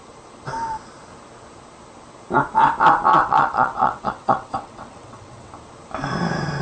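A man laughing in the puppet's voice: a run of rhythmic 'ha' pulses, about four a second, fading out over about two seconds. Near the end comes a harsh, breathy noise.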